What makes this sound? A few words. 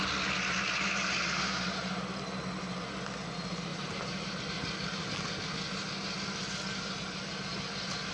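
engine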